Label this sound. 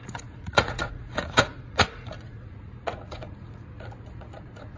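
handling noise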